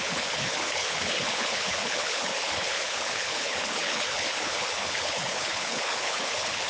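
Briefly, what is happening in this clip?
Water rushing steadily through an open sluice gate and splashing over a low concrete weir into a small canal: a continuous, even rush with no pauses.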